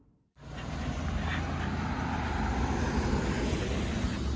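A steady rushing noise with a low rumble, starting abruptly about half a second in after a moment of silence.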